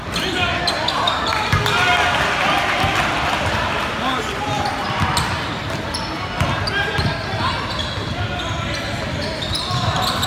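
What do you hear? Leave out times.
Indoor basketball game sounds: spectators and players talking and calling out over the ball bouncing on the hardwood floor, with sneakers squeaking.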